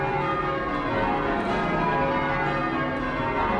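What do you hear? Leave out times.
Change ringing on a ring of twelve church bells, tenor 28-2-16 cwt in C#. Each row sounds as a quick run down the scale.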